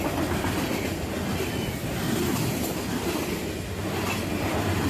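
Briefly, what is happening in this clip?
Freight train cars rolling past at a grade crossing.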